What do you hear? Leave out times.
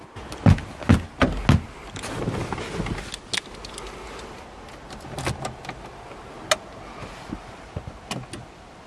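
A bare hand sweeping snow off a car windscreen in about eight quick swipes.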